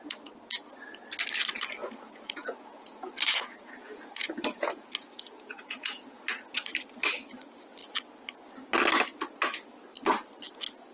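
Small clicks, taps and brief scrapes of parts being handled and fitted into an open Mossberg 590A1 pump shotgun receiver as the universal cartridge adapter is reinstalled. The clicks come irregularly, one by one, with a few longer scrapes among them.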